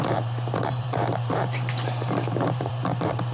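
A run of irregular light clicks and taps over a steady low hum.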